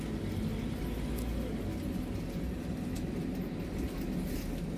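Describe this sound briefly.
Scania OmniLink single-deck bus running on the road, heard from inside the rear saloon: a steady diesel engine and drivetrain rumble.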